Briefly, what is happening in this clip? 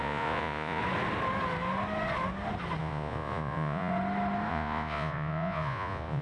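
Nissan Silvia S13's SR20DET turbo four-cylinder engine running hard on track.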